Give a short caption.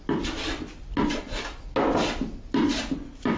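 Hand plane shaving a lenga-wood bowl in quick, repeated scraping strokes.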